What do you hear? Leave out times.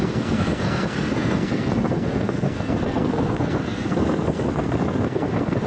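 Steady rushing wind on the microphone mixed with the engine and road noise of a moving motorbike.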